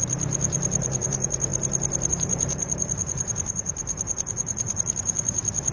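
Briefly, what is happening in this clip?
Crickets trilling in a loud, steady, high-pitched chorus.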